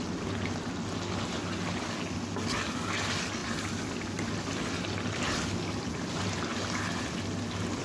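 Mutton pieces frying in oil in a metal karahi, sizzling steadily, with a wooden spatula scraping and stirring through them; a few louder scrapes stand out, about two and a half seconds in, around the middle and near the end. A steady low hum runs underneath.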